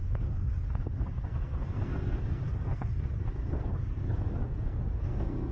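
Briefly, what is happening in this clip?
AJP PR7 adventure motorcycle's single-cylinder engine running under way on a rough dirt track, its revs rising and falling, under heavy wind buffeting on the microphone.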